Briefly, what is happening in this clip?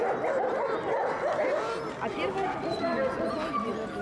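Dogs yipping and whining over people talking in the background, a dense run of short, wavering cries.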